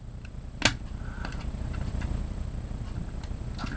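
Fingers prying at the small toothpick slotted into a Tool Logic survival card: one sharp click about a second in, then faint rubbing and a few small ticks.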